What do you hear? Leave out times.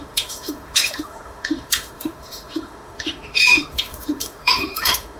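Metal cutlery clicking and scraping on plates and crab shell as a crab meal is eaten, in scattered sharp clicks throughout.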